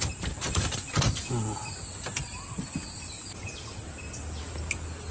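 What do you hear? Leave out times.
Steady high-pitched insect drone.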